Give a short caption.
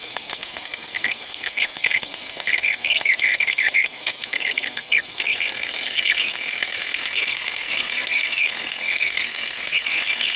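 Fast-forwarded workbench sounds: a dense run of sharp, high-pitched clicks and chirps as metal nuts and hand tools are handled while the hybrid battery pack's terminal nuts are taken off.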